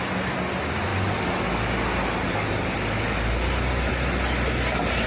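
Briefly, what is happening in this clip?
Busy city street traffic: a steady rumble of engines with a wash of road noise.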